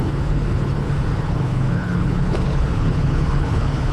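Steady low hum of room noise with no distinct events.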